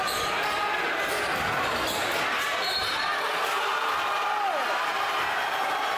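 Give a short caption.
Basketball being bounced on a hardwood gym floor at the free-throw line, over a steady hubbub of many spectators' voices talking and calling out.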